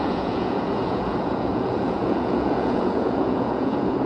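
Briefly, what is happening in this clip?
De Havilland Dash 7's four Pratt & Whitney PT6A-50 turboprops running steadily at taxi power, a continuous engine noise with a faint high whine.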